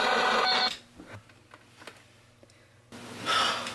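A loud rushing noise cuts off abruptly about a second in, leaving a quiet room. Near the end, a man in bed takes one short, sharp breath as he wakes.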